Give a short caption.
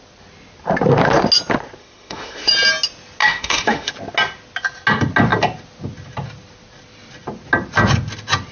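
Hand tools and steel suspension parts being worked on a car's front suspension: irregular clicks, knocks and scrapes.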